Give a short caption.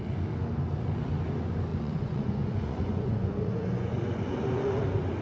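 Several demolition derby cars' engines running at high throttle, the pitch climbing and falling as they rev.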